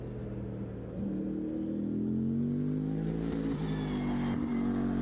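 The twin-turbo V8 of the Toyota/Lexus GR GT3 race car at full throttle, its engine note climbing steadily as the car accelerates along the circuit. It gets louder about a second in, with a couple of brief dips in the note near the end.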